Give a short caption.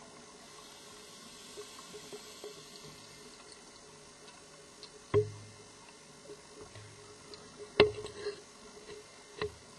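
Underwater audio of a scuba diver.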